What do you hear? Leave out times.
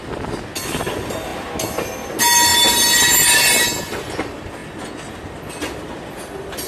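Freight train tank cars rolling past, their wheels rumbling on the rails with short clicks. High-pitched wheel squeal comes in three bursts.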